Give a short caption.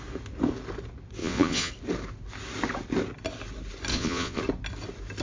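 Slime being pressed, stretched and slapped against a ceramic plate: irregular sticky smacks and clicks, with the plate knocking.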